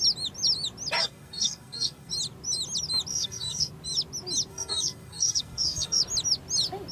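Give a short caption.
Newborn chicks peeping together, a rapid unbroken stream of high, falling cheeps.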